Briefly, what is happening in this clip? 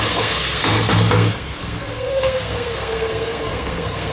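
Sliced onions frying in oil in an aluminium pressure cooker, sizzling steadily while a wooden spatula stirs and scrapes against the pot.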